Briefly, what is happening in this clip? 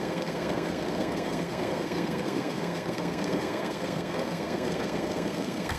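Fast typing on a computer keyboard.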